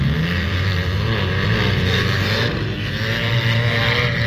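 Demolition derby cars' engines running together, a steady engine drone whose pitch rises and falls as drivers rev.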